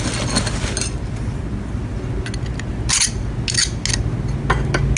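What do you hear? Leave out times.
A metal hand tool scraping a painted steel angle piece.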